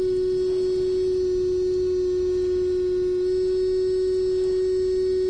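Small electric water pump in an RC fire truck running with a steady, high-pitched motor whine. It pushes only a weak trickle, which the builder puts down to trapped air in the water system or a loose pipe connection.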